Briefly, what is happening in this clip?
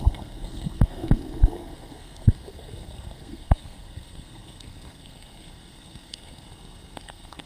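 Underwater sound picked up through a camera housing.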